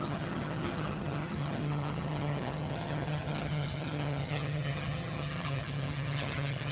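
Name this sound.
propeller aircraft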